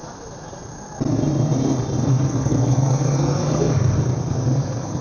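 Motor vehicle engine running with a steady low hum over road noise. It cuts in abruptly about a second in, after a second of quieter street background.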